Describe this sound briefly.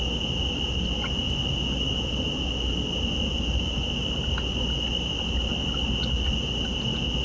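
Steady chorus of night insects, a continuous high trill, with faint scattered ticks and clinks from a raccoon feeding at food dishes.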